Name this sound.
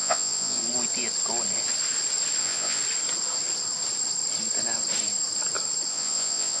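insects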